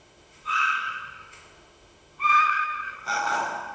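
A dog whining: two short high-pitched whines, then a lower, rougher vocal sound near the end.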